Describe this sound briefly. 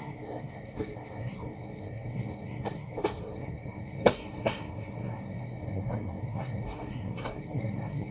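Steady, high-pitched drone of an insect chorus, with a low rumble and scattered sharp clicks beneath it.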